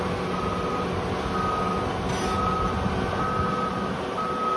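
Cat MD6200 rotary blasthole drill's alarm beeping about once a second, each beep a single steady tone of about half a second, over the steady running of the machine's diesel engine.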